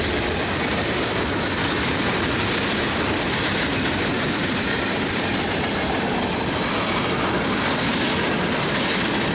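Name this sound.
freight train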